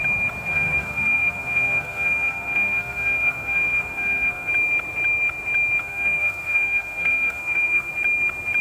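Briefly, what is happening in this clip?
NOAA 19 weather satellite's APT image signal, FM-demodulated by an RTL-SDR receiver.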